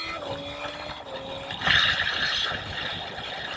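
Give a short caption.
BMW S1000XR's inline four-cylinder engine accelerating hard out of a corner, its pitch climbing steadily.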